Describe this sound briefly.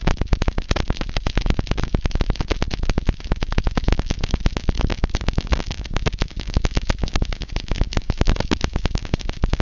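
Harsh noise wall: a loud, unchanging wall of heavily distorted noise, thick with crackle from a deep rumble up to hiss, with no rhythm, pitch or change.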